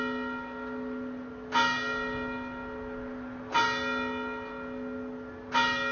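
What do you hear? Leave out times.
Church bells tolling.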